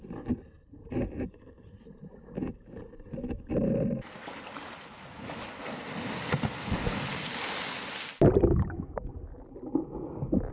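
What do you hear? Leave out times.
Muffled underwater water sounds from an elephant swimming and wading: gurgling and sloshing with scattered knocks.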